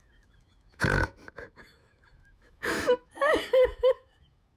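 A woman laughing hard and snorting with laughter. There is a loud snort about a second in, then a quick run of short, high-pitched laughs about three seconds in.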